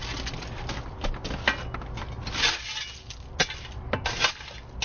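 Broken shale stone clattering and clinking in an irregular string of sharp knocks as it is shoveled and tossed onto the pile, the loudest knocks in the second half.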